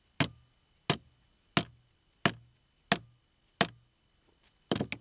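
A mallet striking an AR's FG-15 trigger-crank grip as it rests on a wooden tabletop: six sharp blows about two-thirds of a second apart, then a short rattle of lighter knocks near the end. The blows are an impact test of whether the crank jars out of its neutral position into fire.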